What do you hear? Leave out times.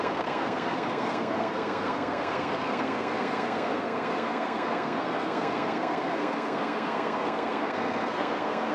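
Grand Trunk diesel freight locomotives passing close by at a steady pace, their engines running and their wheels rolling on the rails in an even, continuous din.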